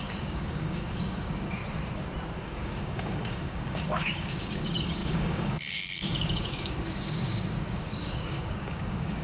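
Songbirds chirping and singing repeatedly over a steady low rumble of background noise, with a brief loud rasping hiss about five and a half seconds in lasting about half a second.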